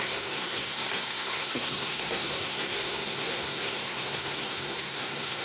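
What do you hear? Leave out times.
Broccoli florets sizzling steadily in a nonstick frying pan, with a few light knocks as a wooden spatula stirs them.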